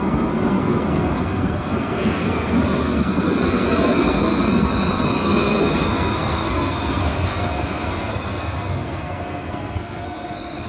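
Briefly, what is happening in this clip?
Low-floor street tram passing close by.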